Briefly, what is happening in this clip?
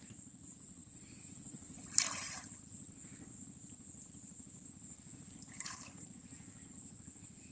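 Steady high-pitched insect drone over a low steady rumble, with occasional short splashes and knocks.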